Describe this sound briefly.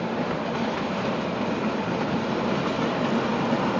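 Red Rhaetian Railway metre-gauge electric passenger train rolling steadily across a stone viaduct: an even rumble of wheels on rails that grows gradually louder as it approaches.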